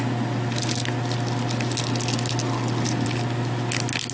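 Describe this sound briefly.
A steady low hum.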